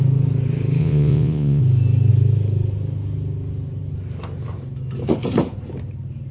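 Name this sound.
engine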